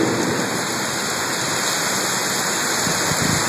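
Steady hiss of heavy rain falling during a severe thunderstorm.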